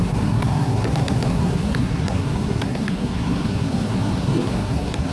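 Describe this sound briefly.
Low engine hum of a road vehicle going by, fading slowly away.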